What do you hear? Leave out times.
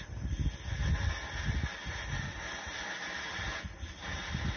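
Steady hiss of compressed air driving the blowtorch that heats the head of a big single-cylinder Fairbanks Morse engine before starting.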